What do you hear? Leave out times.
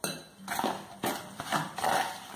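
Crumbly roasted rice flour being mixed by hand with hot water in a stainless steel bowl.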